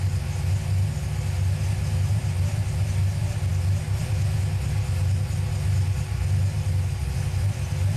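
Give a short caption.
V8 engine of a Miata swap idling.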